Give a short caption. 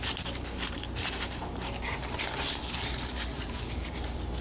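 Dried corn husks crinkling and crackling in the hands as a tamal is folded and tied shut with a strip of husk, in short irregular rustles.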